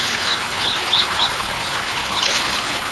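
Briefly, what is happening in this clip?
A hooked carp splashing and sloshing at the surface while it is played toward a landing net.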